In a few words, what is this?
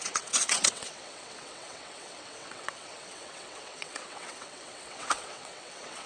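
leaf wrapping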